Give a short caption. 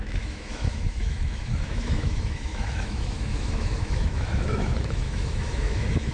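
Wind rumbling on the camera microphone and mountain-bike tyres (Maxxis Ikons) rolling over hard-pack dirt with loose dirt on top during a descent.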